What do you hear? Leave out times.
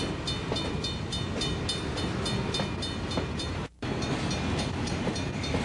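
Burlington Northern freight train rolling slowly through a grade crossing.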